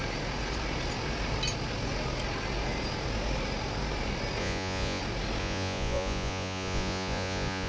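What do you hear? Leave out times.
Steady mechanical background noise with a deep low rumble, like a vehicle engine running nearby. A few faint metallic clicks come through it from a ring spanner on the rocker-arm adjusting screws of a Volvo D13 valve train.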